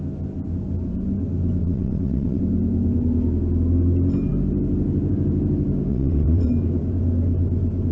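A London bus's engine and drivetrain heard from inside the passenger saloon while the bus accelerates: the engine note climbs in pitch, drops about halfway through and again a couple of seconds later as the gearbox changes up, then runs on steady.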